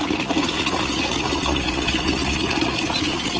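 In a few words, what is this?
fountain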